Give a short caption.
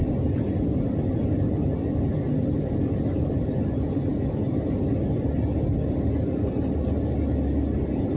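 Car cabin noise while driving slowly: a steady low engine and road rumble.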